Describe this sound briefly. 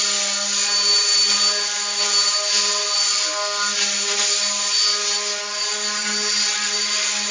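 Random orbital sander running steadily on a maple and walnut board panel, a steady motor hum over the hiss of 80- to 120-grit sandpaper on the wood.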